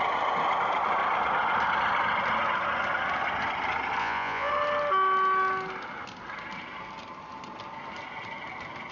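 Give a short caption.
Sound-decoder recording of a Class 47 diesel engine playing through the model's two megabass speakers. It runs steadily and grows louder as the locomotive approaches.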